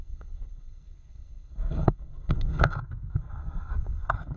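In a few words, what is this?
water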